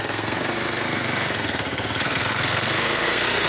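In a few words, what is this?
motorcycle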